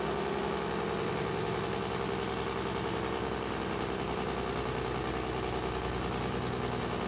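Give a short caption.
Semi truck's diesel engine with the Jake brake (compression-release engine brake) on, a loud rapid rattling blat echoing through a road tunnel.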